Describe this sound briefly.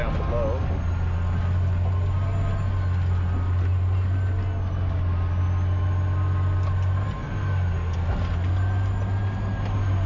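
Caterpillar D10T dozer's V12 diesel running, heard from inside the cab as a steady deep drone.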